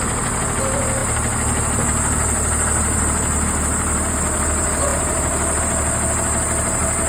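A Blue Bird school bus engine idling steadily.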